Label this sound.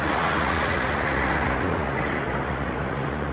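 traffic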